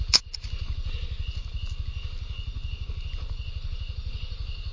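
A small vehicle engine idling steadily with a low, fast, even pulse, with one sharp click about half a second in.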